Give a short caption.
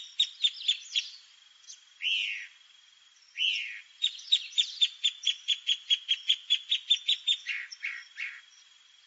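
Wild birds calling: fast runs of high chirps, spaced series of short notes and a few down-slurred whistles, with a thin steady whistle held between phrases.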